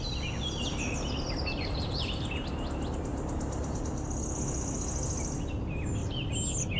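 Birds singing: many short chirps and falling whistles, with a rapid high trill about four and a half seconds in, over a steady low background noise.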